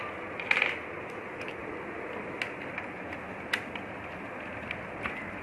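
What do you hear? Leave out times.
Clicks and knocks of small metal and plastic parts being handled while a projector is taken apart.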